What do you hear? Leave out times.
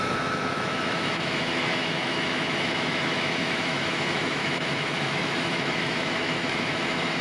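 Steady helicopter cabin noise: engine and rotor drone with a mix of steady tones under a rushing hiss.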